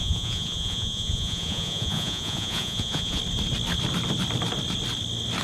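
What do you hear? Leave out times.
Steady outdoor chorus of singing insects, a continuous high-pitched drone.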